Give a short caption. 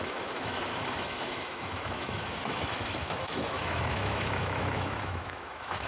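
Vehicles moving on a slushy street.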